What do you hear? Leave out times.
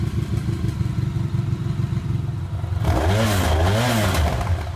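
Honda VFR1200's V4 engine idling through a Delkevic carbon slip-on exhaust, blipped on the throttle several times so the revs rise and fall.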